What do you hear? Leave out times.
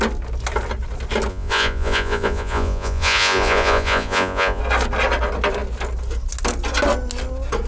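An Asus Prime B560M motherboard being handled and shifted into place inside a steel PC case, giving irregular light clicks, knocks and scrapes, over a steady low hum.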